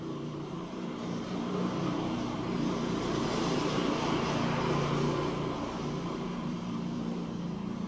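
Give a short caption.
A motor vehicle passing by.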